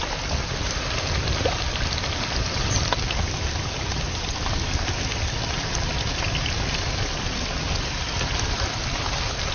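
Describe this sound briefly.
Pot of fish-egg curry simmering over an open wood fire while being stirred: a steady rain-like hiss with scattered small crackles.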